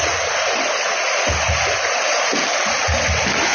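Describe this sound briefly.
A small creek running steadily over gravel and stones, a continuous rushing.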